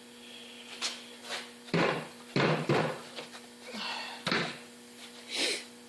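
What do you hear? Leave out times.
Wooden sand-casting flask frames knocking and thudding as a freshly poured mould is opened and the frames are handled and set down over a barrel of casting sand. There are about half a dozen separate knocks.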